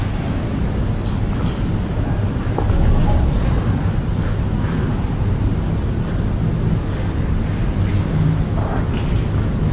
Rue de Fürstenberg, Paris, France - In the Garden at the Delacroix Museum
Recorded while sitting and sketching in the garden of the Musée National Eugène-Delacroix in Paris. This was where French painter Eugène Delacroix lived from 1858 to 1863.